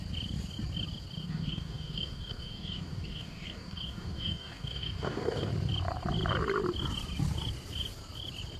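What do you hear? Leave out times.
Leopards growling as they mate.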